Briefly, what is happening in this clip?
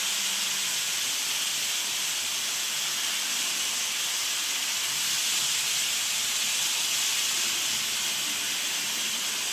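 Kato model train running around its Unitrack loop.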